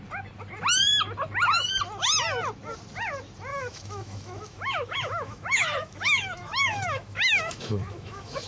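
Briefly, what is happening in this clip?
Border collie puppies whimpering and squealing.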